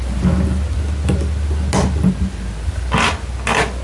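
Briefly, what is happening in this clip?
Plastic K'nex rods, connectors and gears clicking and knocking as they are snapped together and the model is handled on a wooden table: a handful of sharp clicks.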